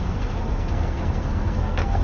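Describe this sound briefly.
Steady low rumble of a military vehicle driving, heard from inside the cab, with a few short clicks and knocks scattered through it.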